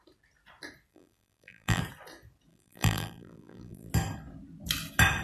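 A metal fork clinking and scraping against a plate while scooping macaroni and cheese: about six sharp strokes from about one and a half seconds in, each fading quickly, after a stretch of faint small clicks.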